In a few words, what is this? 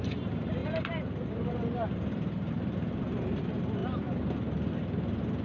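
engine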